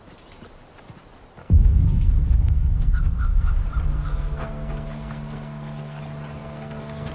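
A deep low rumble from a drama soundtrack starts suddenly about one and a half seconds in. It slowly fades into a sustained low drone. In the middle, a quick run of six short bird calls sounds over it.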